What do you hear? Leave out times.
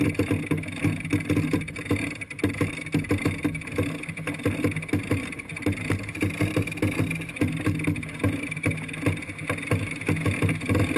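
Sailboat heeled over under sail, its hull rushing through choppy water with a constant rush and quick, irregular slaps of water against the bow, mixed with wind buffeting the microphone.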